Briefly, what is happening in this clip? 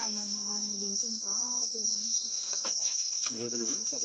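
A steady, high-pitched chorus of insects, unbroken throughout, with people's voices talking quietly now and then underneath.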